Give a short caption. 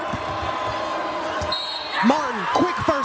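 Basketball being dribbled on a hardwood court, a run of sharp bounces over steady arena crowd noise.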